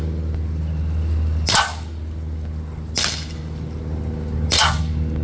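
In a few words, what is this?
BB pistol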